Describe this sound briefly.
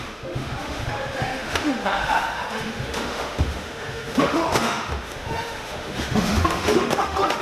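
Muay Thai sparring: gloved punches and shin-guarded kicks landing in irregular thuds and slaps, with voices talking over them.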